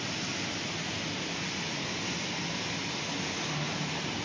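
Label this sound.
packing machine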